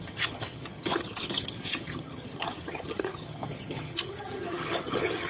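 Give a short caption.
Close-up chewing and lip-smacking of a mouthful of rice and boiled pork, with irregular sharp clicks and crunches, and fingers scraping food together in a steel plate.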